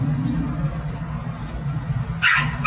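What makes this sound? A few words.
canine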